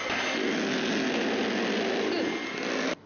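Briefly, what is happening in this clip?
Electric hand mixer beating egg whites in a plastic jug.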